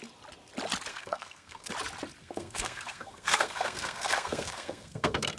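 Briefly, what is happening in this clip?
Water splashing and knocking around a small fishing boat, in a run of short irregular bursts, as a hooked small fish is brought to the boat.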